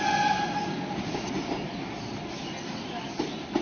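Local diesel multiple-unit train running away along the track, its rail noise slowly fading, with a brief high squealing tone in the first second and a couple of sharp clacks near the end.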